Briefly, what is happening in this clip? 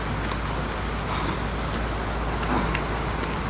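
Steady high-pitched insect chorus, with a few faint ticks and soft thuds from players moving on the grass.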